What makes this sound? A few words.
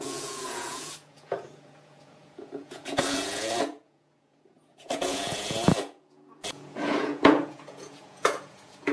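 cordless drill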